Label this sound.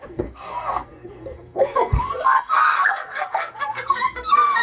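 laughter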